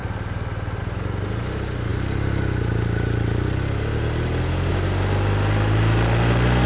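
BMW R1250R's 1254 cc boxer twin idling at a standstill with an even pulse, then pulling away about one and a half seconds in, its pitch climbing as the bike accelerates.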